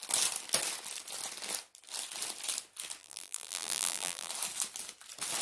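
Plastic bags of diamond-painting drills crinkling and rustling as they are handled and pulled out of a larger clear plastic bag, in irregular loud bursts, loudest near the end.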